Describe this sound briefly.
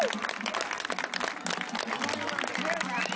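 Stadium crowd applauding in answer to a call for a big hand.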